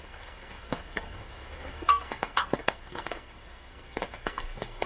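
Steady rain falling, with irregular heavy drips tapping close by. Just before the end a long wolf howl begins, its pitch rising slightly.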